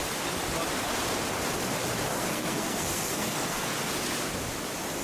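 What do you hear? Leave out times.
Ocean surf breaking and washing over rocks, a steady rush of white water.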